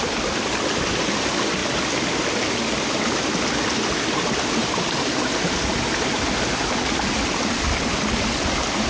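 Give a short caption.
Shallow mountain creek running and trickling over rocks and small cascades in a steady rush.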